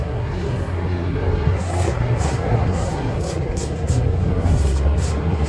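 Straight razor scraping through lathered stubble on the upper lip: a run of short scratchy strokes, several a second, starting about one and a half seconds in.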